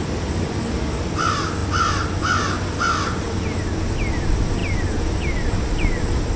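A crow cawing four times in quick succession, about half a second apart, followed by five short, falling whistled notes from another bird.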